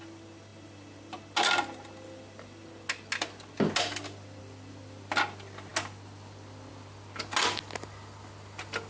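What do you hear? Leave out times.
BSR Monarch record changer on a 1965 Marconiphone radiogram going through its change cycle: a string of irregular mechanical clicks and clunks as the control is worked, the 7-inch single drops onto the platter and the tonearm swings over. A steady low hum runs underneath.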